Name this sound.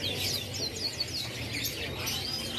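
canary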